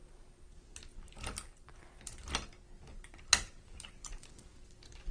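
Small clicks and light rattles from a dog wheelchair's metal frame being adjusted by hand: spring push buttons pressed and the telescoping width bar slid. The sharpest click comes about three and a half seconds in.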